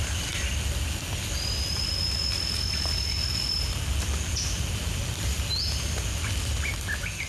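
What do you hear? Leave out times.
Tropical rainforest ambience.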